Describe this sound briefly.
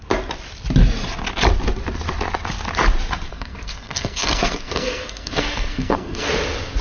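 A sealed 2012 SP Authentic football card box being opened by hand: plastic wrap and cardboard crinkling and tearing, and foil packs rustling as they are taken out, with several sharp knocks of cardboard being handled.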